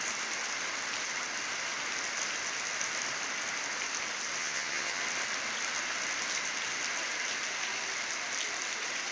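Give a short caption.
Heavy rain falling steadily on a corrugated metal shed roof and the yard around it, a constant even hiss that neither builds nor eases.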